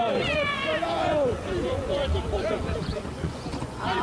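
Several voices shouting at once during a rugby match, overlapping high calls from players and onlookers, with no clear words. They are loudest in the first second or so and die down toward the end.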